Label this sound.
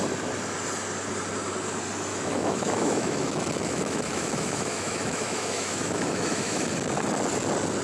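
motorboat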